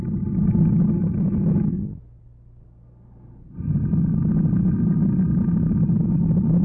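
A big cat giving two long, deep roars, each lasting about three and a half seconds, with a short pause between them.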